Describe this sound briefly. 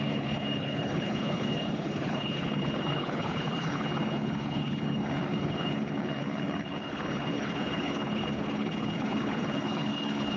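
PZL W-3A Sokol helicopter hovering low: steady beat of its main rotor with a high, thin whine from its twin turboshaft engines.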